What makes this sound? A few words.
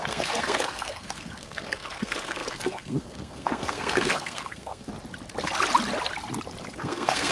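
water splashing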